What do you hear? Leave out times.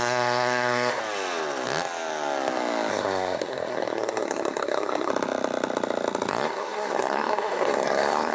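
Homelite Super 66 two-stroke chainsaw cutting logs at full throttle.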